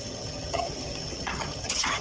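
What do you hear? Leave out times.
Scattered small clicks and taps, irregular and about a dozen in all, from hands and a screwdriver handling the wire connectors and metal parts of an opened microwave oven around its magnetron.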